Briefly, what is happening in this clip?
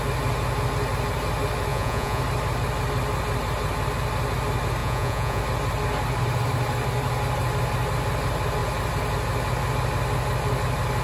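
A KiHa 120 diesel railcar idling at a station platform, its engine giving a steady low hum.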